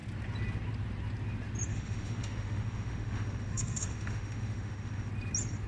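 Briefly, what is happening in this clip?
Open-air street ambience: a steady low rumble.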